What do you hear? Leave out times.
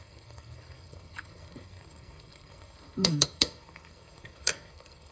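Spaghetti in tomato sauce sizzling faintly in a hot nonstick skillet.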